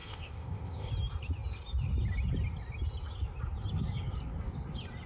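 Outdoor ambience: a low rumble of wind and handling on a phone's microphone, with a few soft thumps, and faint birds chirping in the background.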